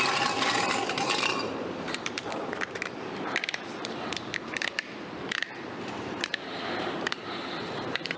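Small hard draw balls clicking and rattling against each other and their container as they are shuffled and picked out, with many sharp ticks and scrapes from about one and a half seconds in. At first a hum of background voices.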